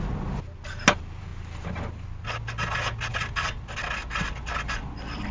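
Valve being turned back and forth against a new valve seat marked with paint marker, faint scratchy rubbing strokes of metal on metal, checking the seat contact. A single sharp click sounds about half a second in.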